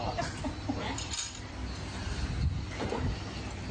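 An electric rice cooker's lid is unlatched and swung open, with a knock about two and a half seconds in. Light clinks of chopsticks and bowls come around it.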